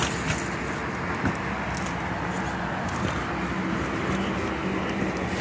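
Steady road traffic noise from a nearby freeway. A low steady hum joins it about one and a half seconds in.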